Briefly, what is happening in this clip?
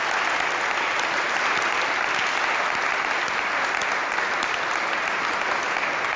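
Audience applauding: many hands clapping in a dense, steady wash of claps.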